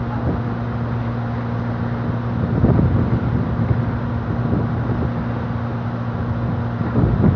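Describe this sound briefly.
A ferry's diesel engines running with a steady low hum, under a rushing haze of wind and water.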